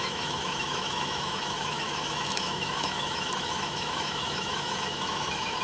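A steady whine over a hiss, with a few faint ticks about two to three seconds in.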